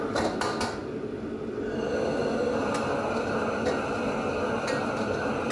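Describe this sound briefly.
Gas wok burners and the range hood's extractor running with a steady rush and hum, while a metal ladle repeatedly clanks and scrapes against a wok.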